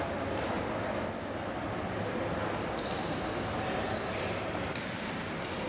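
Tchoukball match in a large sports hall: shoes squeaking briefly on the floor several times, a few thuds of the ball, and players' voices in the background.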